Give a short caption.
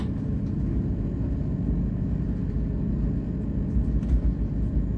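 V/Line VLocity diesel railcar running, heard from the driver's cab as a steady low rumble.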